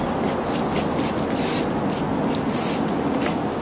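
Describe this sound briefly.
Wire brush scrubbing moss off a concrete block wall.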